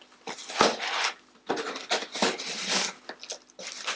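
Packing tape being scraped and torn open along the top of a cardboard box, the cardboard flaps rustling: irregular short scratchy rasps, with a sharp knock just under a second in.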